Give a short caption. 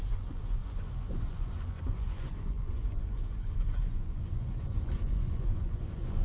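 Steady low rumble of a vehicle travelling through streets, with wind buffeting the microphone.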